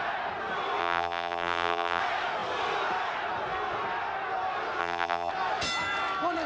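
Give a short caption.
Large boxing crowd chanting Duran's name, with shouting throughout.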